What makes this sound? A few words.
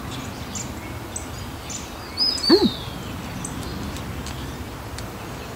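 birds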